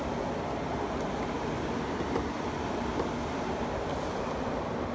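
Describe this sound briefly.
Steady, unbroken engine drone with a constant low hum, typical of heavy diesel trucks idling nearby.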